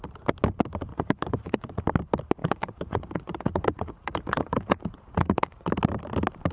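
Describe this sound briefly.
Rain pelting a plastic bag wrapped over the camera: a dense, irregular patter of drops smacking the plastic.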